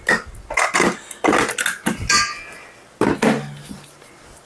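A metal measuring cup knocking and tapping against a stainless steel mixing bowl as brown sugar is packed and tipped in: a run of about eight sharp knocks, one ringing briefly about two seconds in.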